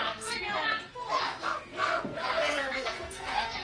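Speech: people talking, with chatter of several voices in the background.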